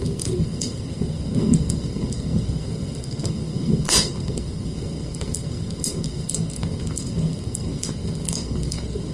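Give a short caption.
Wood fire crackling.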